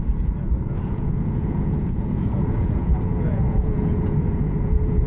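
Cabin noise of a Boeing 737 MAX 8 taxiing: a steady low rumble with a constant engine hum.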